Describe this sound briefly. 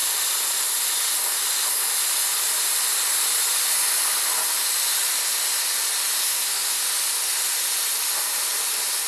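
A 40-amp plasma cutter cutting through three stacked 1/8-inch steel plates at once, with the loud, steady hiss of the arc and air jet.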